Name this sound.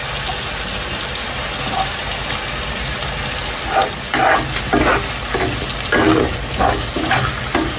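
frying pan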